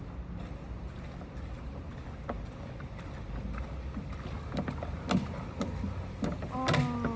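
Water sloshing and splashing in a small inflatable pool, with wind rumbling on the microphone. A few sharp taps come in the second half, and near the end there is a short, loud squeak falling in pitch.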